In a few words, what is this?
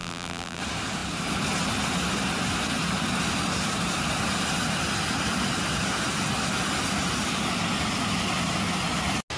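stream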